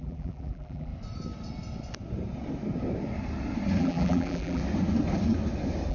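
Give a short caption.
La Brugeoise-built PCC heritage tram passing close by, its wheels rumbling on the rails.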